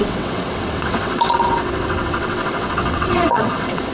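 Two sharp plastic clicks with a brief ringing tail, about two seconds apart, the second louder, from an injection pen being handled and its needle fitted.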